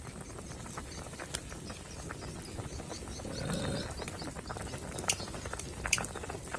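Pan of sour fish soup boiling hard, bubbling steadily with scattered sharp pops. A short pitched sound rises over it about three and a half seconds in.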